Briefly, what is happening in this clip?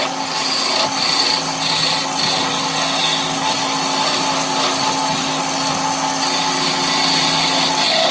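Electric wood lathe running with a steady motor hum while a turning gouge scrapes and cuts a spinning block of wood.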